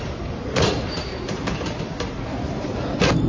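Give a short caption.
Wire shopping cart rolling across a store floor, rattling, with a few sharp clicks and knocks.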